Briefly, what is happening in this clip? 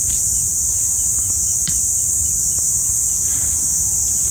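Steady high-pitched insect chorus, with a low steady rumble beneath and a few sharp clicks.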